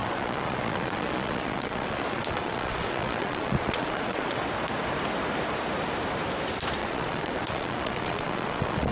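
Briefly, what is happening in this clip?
Stick campfire burning, with scattered sharp crackles and pops.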